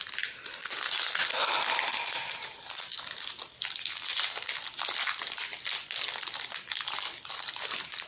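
Foil Pokémon booster pack wrapper crinkling and crackling as it is handled, an irregular run of crackles with one sharp crack about a second in.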